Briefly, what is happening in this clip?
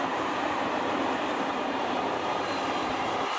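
Freight train of empty flat wagons rolling past at speed, a steady loud rush of wheels on the rails.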